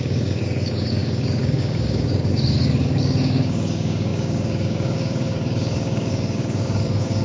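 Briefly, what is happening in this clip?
Birds chirping over a steady low hum.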